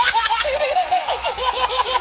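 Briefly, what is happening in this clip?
Dance-mix soundtrack over the stage speakers.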